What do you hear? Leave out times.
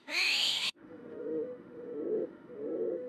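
A string of different animal calls.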